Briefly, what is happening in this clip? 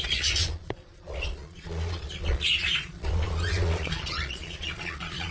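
Budgerigars chirping and chattering in quick, repeated bursts of high notes, with a few dull low thumps among them.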